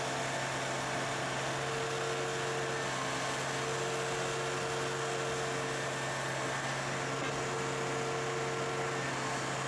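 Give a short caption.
Engine and hydraulic system of a scrap-handling machine with a grapple, running with a steady hum and an even mechanical whirr as the grapple works the sheet-metal scrap.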